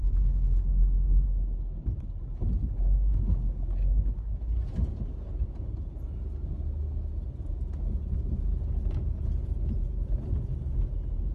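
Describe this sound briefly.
Minivan cabin road noise on a rough dirt road.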